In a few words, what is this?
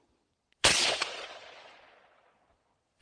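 rifle gunshot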